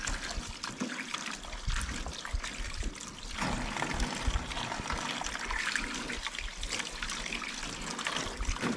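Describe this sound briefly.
Running water splashing steadily.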